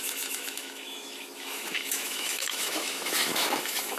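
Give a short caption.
Small 3-D printed balancing robot with Pololu micro metal gear motors being handled and set down. Irregular clicks and knocks.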